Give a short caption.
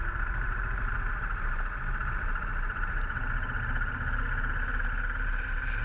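Steady rush of wind and engine drone from a motorcycle riding at road speed, heard from a camera mounted on the bike.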